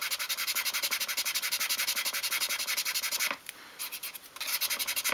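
Fine 500-grit sandpaper rubbed back and forth by hand in rapid, even strokes on a small wooden drawer, sanding away glue residue. The strokes pause for about a second, roughly three and a half seconds in, then resume.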